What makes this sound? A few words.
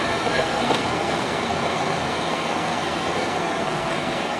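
fire engine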